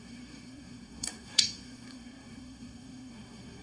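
Glossed lips smacking twice about a second in, two sharp clicks in quick succession, the second louder, as lips coated in sticky gloss part. A steady low hum runs underneath.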